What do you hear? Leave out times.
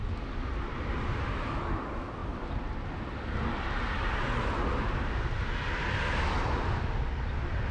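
Wind rumbling on the microphone of a moving bicycle, with several motor vehicles passing one after another, their road noise swelling and fading.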